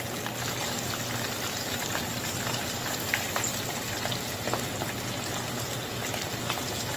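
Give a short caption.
Breaded butterfly shrimp deep-frying in hot oil in a saucepan: a steady sizzle with scattered sharp ticks.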